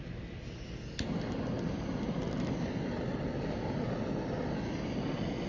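Handheld butane kitchen torch lit with a click about a second in, then burning steadily as it flame-sears a piece of nigiri.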